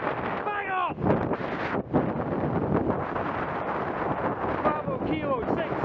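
Steady wind noise buffeting the microphone of a moving camera, with a voice breaking through briefly about half a second in and again near the end.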